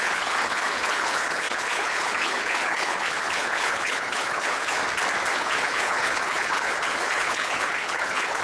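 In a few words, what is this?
applause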